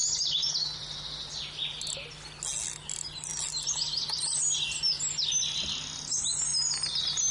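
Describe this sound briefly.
Small birds singing and chirping in short repeated bright phrases, with a steady low hum underneath.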